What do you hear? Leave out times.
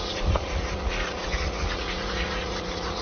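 Portable battery-powered pressure washer (Mobi V-17) switching on and running with a steady electric pump hum, its water jet hissing as it sprays.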